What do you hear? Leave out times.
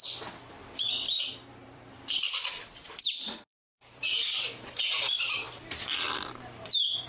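Arctic ground squirrel calling.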